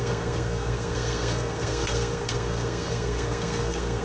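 A few sharp, small metallic clicks of gun parts and a hand tool being handled as the trigger-guard bolt's nut is pinched inside the Saiga 12 receiver, over a steady low hum.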